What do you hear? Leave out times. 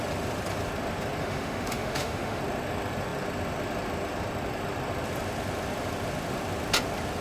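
Steady rushing flight-deck noise of a Boeing 737 Classic in flight, airflow and engine noise at an even level, with a few sharp clicks.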